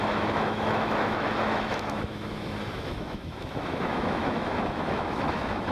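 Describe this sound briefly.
Wind rushing over the microphone of a moving moped, loud and rising and falling, with small scooter engines humming faintly beneath it.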